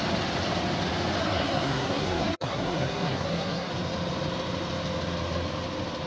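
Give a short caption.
Kubota DC-105X combine harvester running steadily while cutting rice: a constant engine hum under the noise of its threshing machinery.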